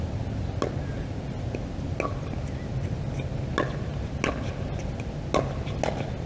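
Pickleball rally: seven sharp pocks of paddles striking the hollow plastic ball, unevenly spaced about a second apart.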